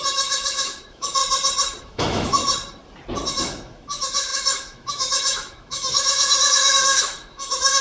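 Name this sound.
goat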